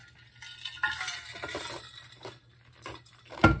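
Soft clinks, clicks and rustling of small objects being handled, busiest about a second in, then a thump near the end.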